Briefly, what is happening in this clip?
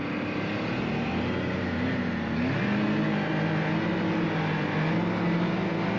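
A vehicle engine idling with an even low pulse.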